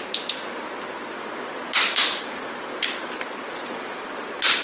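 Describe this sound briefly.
A 3/8-inch torque wrench working the cylinder head bolts.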